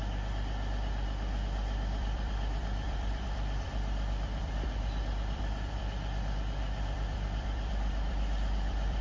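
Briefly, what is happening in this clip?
Class 222 Meridian diesel multiple unit running into the station and slowing, its underfloor diesel engines running.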